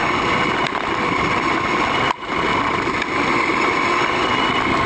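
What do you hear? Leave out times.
Radio-controlled truggy's motor running hard as it drives.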